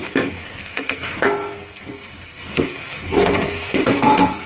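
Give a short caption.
A spoon stirring vegetable pulao rice in a nonstick wok, with irregular scrapes and clinks against the pan over a faint sizzle as the last of the cooking water boils off.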